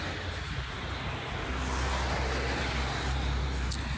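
Road traffic noise from a car, with a low rumble that grows louder about halfway through.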